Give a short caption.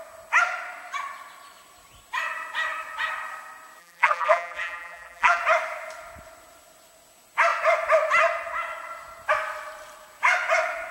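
West Siberian laikas bay-barking at moose they have found.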